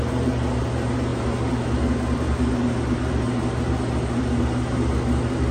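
Steady mechanical hum with an even hiss from a running air-handling fan, unchanging throughout.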